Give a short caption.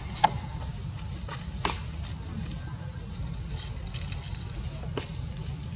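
Scattered crackles and rustles of dry leaf litter.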